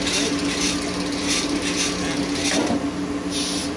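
Workshop machinery running with a steady low hum, with short hisses every half second to a second and a single sharp knock near three seconds in.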